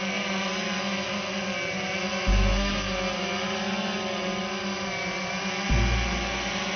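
Walkera QR X350 Pro quadcopter hovering close by, its electric motors and propellers humming steadily. Twice, about two and a half and six seconds in, a deep low rumble of air buffets the microphone and fades over about a second.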